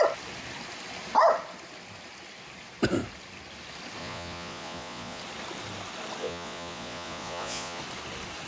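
A dog barks twice in the first second and a half, then a stream runs steadily into a rocky pool, with a single thump about three seconds in.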